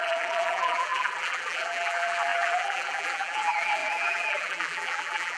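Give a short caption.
Theatre audience applauding steadily for a curtain call, with a few voices calling out over the clapping.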